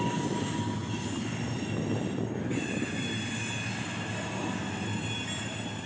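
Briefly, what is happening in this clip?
Freight train flatcars rolling past on the curve of a wye, with a steady rumble of wheels on rail. Wheel flanges squeal in several high tones that come and go, with one steady tone through most of the first two-thirds.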